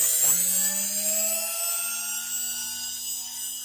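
Induction servo motor running on a reduced 110-volt supply and spinning up toward about 15,000 RPM. It makes a whine that climbs in pitch and then levels off into a steady tone as the motor nears top speed.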